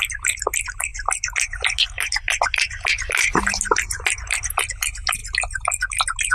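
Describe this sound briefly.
A cat eating raw beef close up: quick wet chewing and licking clicks that go on without a break, with a few louder smacks now and then.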